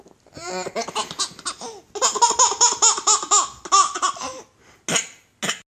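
A baby laughing hard in a rapid, rhythmic run of about five bursts a second, starting just under half a second in and dying away before the end, then two short laugh sounds.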